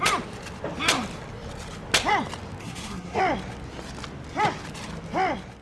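Six short, high squeaks about a second apart, each rising then falling in pitch, over a low steady hum.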